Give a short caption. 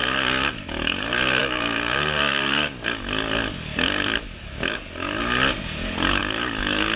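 Dirt bike engine revving up and falling back over and over as the rider works the throttle and gears through soft sand.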